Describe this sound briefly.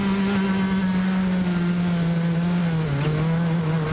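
Racing kart engine heard onboard at full race pace, its pitch repeatedly dropping as the driver lifts for corners and climbing again as it revs out along each straight.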